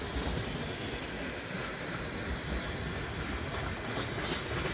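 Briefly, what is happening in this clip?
Freight train of tank cars rolling past at close range: a steady low rumble of steel wheels on the rails.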